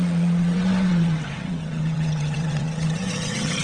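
Ferrari 458 Italia's V8 engine running at low revs as the car pulls away slowly, with a short rise in revs just before a second in that falls back, then small shifts in pitch.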